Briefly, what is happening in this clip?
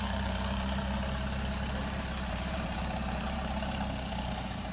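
Steady vehicle engine-like running: a low rumble under a thin high whine that drifts slowly up and down in pitch.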